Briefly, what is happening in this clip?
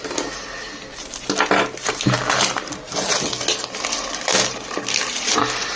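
Clear plastic shrink-wrap being peeled and pulled off a phone box, crinkling and crackling, with a few sharp clicks.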